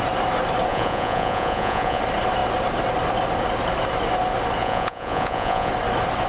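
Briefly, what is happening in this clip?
CrossCountry Class 170 Turbostar diesel multiple unit pulling out, its underfloor diesel engines running steadily under power with a constant whine over the engine and wheel noise.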